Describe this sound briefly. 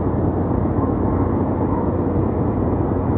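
Downtown city ambience: a steady low rumble with a constant hum running under it, and no distinct events standing out.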